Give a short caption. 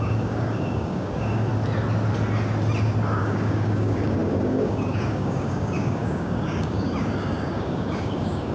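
Woodland birdsong.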